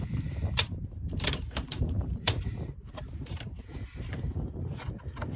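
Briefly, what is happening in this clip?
Irregular sharp clicks and scrapes of a plastic bumper grille and its wire mesh being handled and pressed into place, over a steady low rumble.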